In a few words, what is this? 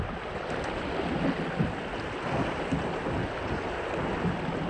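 river rapids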